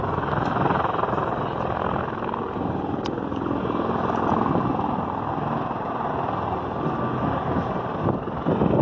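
Sikorsky CH-53E Super Stallion's turboshaft engines running steadily while the helicopter sits on the ground, heard from far off. Wind gusts hit the microphone near the end.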